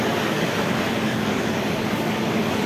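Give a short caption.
Steady running noise of a passenger train at a station platform, with a low hum throughout.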